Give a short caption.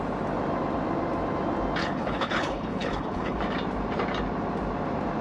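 Tractor engine running steadily while the hydraulic cylinder raises the White planter's freshly repaired row-marker arm to upright and starts lowering it again, a test of the repair.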